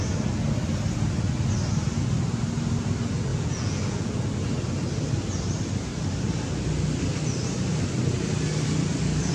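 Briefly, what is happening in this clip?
Steady low outdoor rumble, like wind on the microphone.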